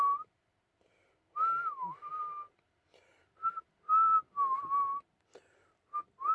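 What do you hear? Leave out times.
A person whistling a tune through pursed lips: a run of short notes with small slides in pitch and audible breath, broken by a few brief pauses.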